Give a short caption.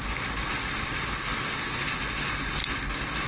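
Steady wind rush on a jockey's helmet-camera microphone as a racehorse gallops at workout speed on a dirt track. Two sharp clicks come late on.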